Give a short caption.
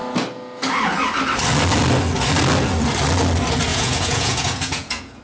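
Small-block Chevy 350 V8 in a mini pulling tractor, cold-started after sitting three months: a click.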